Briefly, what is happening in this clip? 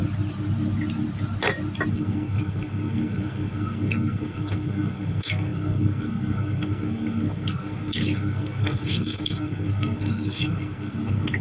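Close-up eating sounds of a person chewing and slurping instant noodles, over a faint steady hum.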